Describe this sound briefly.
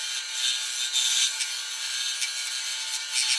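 Scroll saw running with its reciprocating blade cutting through a block of wood: a steady motor hum under the loud hiss of the cut.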